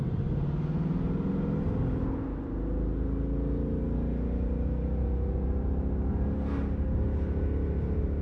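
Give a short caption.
A 2019 Ford Mustang GT's 5.0 V8 driving along, heard from the open convertible cabin with wind and road noise.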